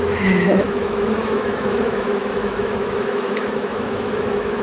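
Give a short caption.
Honeybees buzzing over a brood frame lifted out of an open hive: a steady, dense hum of many bees on the comb and in the air.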